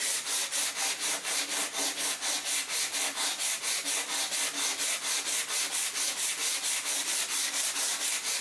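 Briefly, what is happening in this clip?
A Mat Smoother cutting-mat cleaner scrubbed back and forth over a cutting mat.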